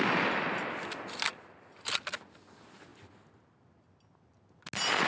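Two rifle shots from a Steyr Mannlicher Ultra Light bolt-action in .222 Remington, one at the very start and another about five seconds in, each dying away over a second or so. Between them come a few sharp metallic clicks as the bolt is worked.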